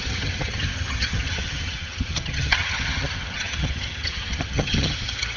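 Sled hockey sled gliding and scraping over the ice, with scattered sharp clicks and taps of sticks and puck on the ice, over a steady low rumble.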